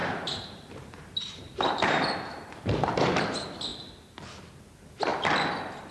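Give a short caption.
Squash rally in a reverberant glass-walled court.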